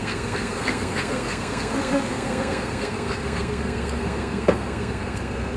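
Honeybees buzzing steadily over the frames of an open hive, with one brief sharp sound about five seconds in.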